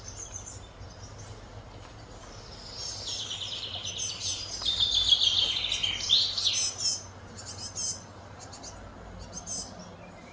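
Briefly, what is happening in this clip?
Birds singing.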